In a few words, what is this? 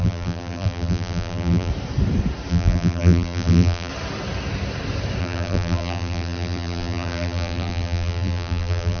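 wind noise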